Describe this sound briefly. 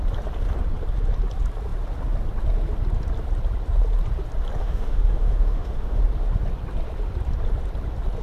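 Steady rushing water noise, like a flowing stream, with a deep rumble underneath.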